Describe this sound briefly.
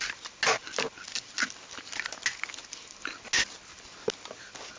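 Side cutters snipping the dry twig bristles of a broom head: short, sharp snips at irregular intervals, some fifteen to twenty in all.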